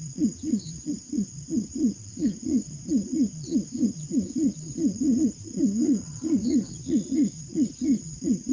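Horned screamer calling in a long, even run of low notes, about three a second, each note rising and falling in pitch. Insects trill steadily and high in the background.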